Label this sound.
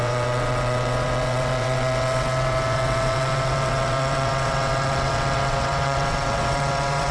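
moped engine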